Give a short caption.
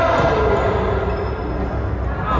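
Badminton rally in a large echoing hall: sharp cracks of rackets hitting the shuttlecock at irregular intervals.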